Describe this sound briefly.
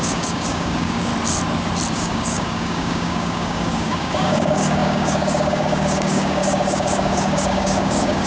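Grasshoppers stridulating.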